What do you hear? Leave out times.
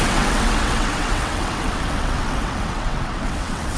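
Street traffic: a road vehicle passes close by.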